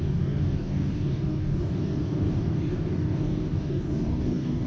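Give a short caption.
Steady low rumble of a running engine, with faint voices behind it.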